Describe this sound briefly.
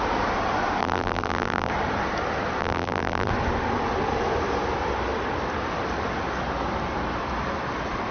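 Steady rushing outdoor noise of distant road traffic and wind, with no thunder heard.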